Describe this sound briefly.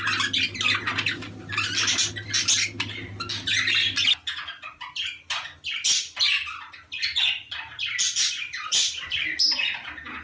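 Budgerigars chattering in mating season: a dense, rapid stream of squawks, chirps and warbling calls.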